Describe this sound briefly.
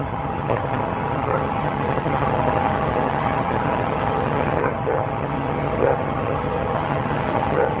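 Liebherr R911B crawler excavator's diesel engine running steadily under load while it digs.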